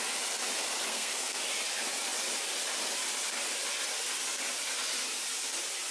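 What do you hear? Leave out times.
Lifelong FitPro LLTM09 treadmill running with someone walking barefoot on the belt: a steady hiss of motor and moving belt with faint soft footfalls, slowly getting quieter.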